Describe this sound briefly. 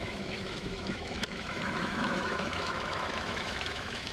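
Water from a hose spraying and splashing over an elephant's head and trunk: a steady hiss of spray with splashing.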